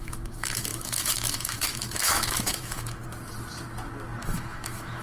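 Foil wrapper of a Topps UFC trading-card pack crinkling and tearing as it is ripped open, loudest about two seconds in, then softer rustling as the cards are handled.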